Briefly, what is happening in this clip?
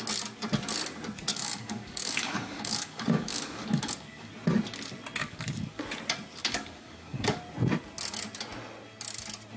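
A socket ratchet clicking in short back-and-forth strokes as it runs in the brake caliper bolts, snugging them up without full tightening. A few duller knocks come in among the clicks.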